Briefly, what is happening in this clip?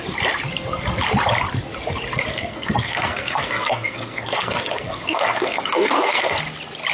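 Small waves lapping at a rocky lakeshore: an irregular, trickling patter of little splashes against the stones.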